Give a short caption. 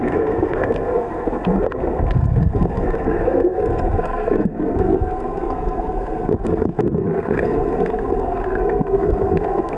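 Underwater sound picked up by a camera's microphone beneath the surface: a muffled, continuous wash of water noise with steady droning tones and scattered faint clicks.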